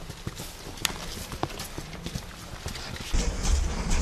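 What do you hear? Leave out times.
Soldiers' boots stepping on a concrete courtyard, with short knocks and gear clatter and a low rumble of movement against a body-worn camera.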